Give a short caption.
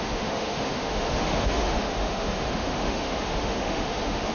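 Fast river water rushing over boulders and spilling from an intake gate, a steady rush.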